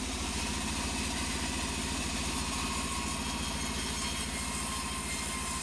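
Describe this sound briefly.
A vertical band saw running steadily and ripping sengon wood planks lengthwise, the blade's hiss shifting a few times as boards are fed through, over the constant drone of the machine's drive.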